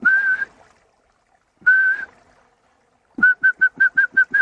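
A man whistling a single steady, high note: two short whistles about a second and a half apart, then a quick run of about ten short whistles near the end.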